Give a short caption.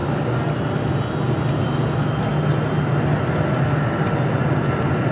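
Steady roar of a Boeing 747-400's engines and airflow heard inside the passenger cabin on final approach.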